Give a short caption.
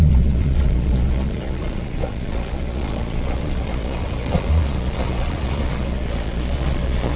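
Steady low engine drone of a passenger motor ship passing close to the shore, with wind and water noise.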